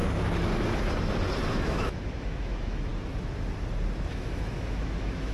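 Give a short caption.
Steady low rumble and rushing noise of a moving vehicle, with wind on the microphone.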